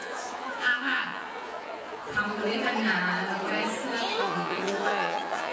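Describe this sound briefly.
Speech: several people talking at once, voices overlapping.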